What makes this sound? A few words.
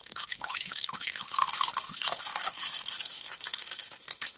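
liquid pouring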